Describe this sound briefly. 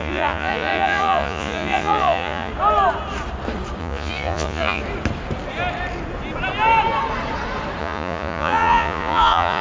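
Indistinct shouting and calling from footballers and spectators on an outdoor pitch, voices coming and going throughout.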